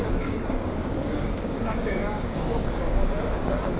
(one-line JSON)
{"title": "Quxi Road, Huangpu District - on the road", "date": "2013-11-26 17:07:00", "description": "Walking on the road, Follow the footsteps, Traffic Sound, Students voice conversation, Pulling a small suitcase voice, Binaural recording, Zoom H6+ Soundman OKM II", "latitude": "31.21", "longitude": "121.49", "altitude": "10", "timezone": "Asia/Shanghai"}